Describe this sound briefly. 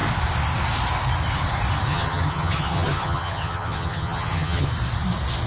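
Steady, high-pitched chorus of insects in the background, with a few faint clicks.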